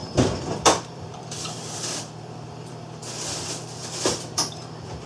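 Java sparrow pecking and tugging at a komatsuna leaf in its wire cage: a handful of sharp knocks and clicks with two short spells of leafy rustling between them.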